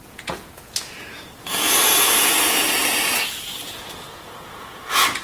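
Vape hit on a Digiflavor Pilgrim GTA/RDTA rebuildable atomizer: a couple of small clicks as the airflow ring is turned slightly closed, then a steady airy hiss of air drawn through the airflow slots for about two seconds, and a short breathy puff near the end.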